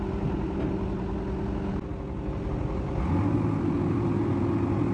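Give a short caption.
Heavy-equipment diesel engines running steadily, the engine note jumping to a different pitch and level several times.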